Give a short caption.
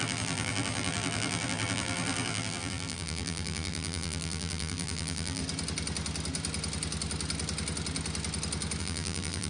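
Ducati air-cooled L-twin motorcycle engine idling steadily with a rattling clatter, like a bag of spanners, the kind of rattle typical of a Ducati dry clutch.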